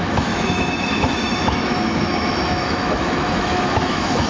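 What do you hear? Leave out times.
Enterprise passenger carriages rolling past a platform, their wheels squealing in several high steady tones, with clicks as they cross rail joints.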